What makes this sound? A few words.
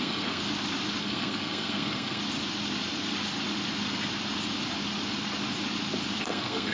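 cricket bat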